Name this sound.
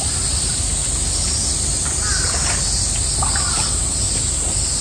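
crow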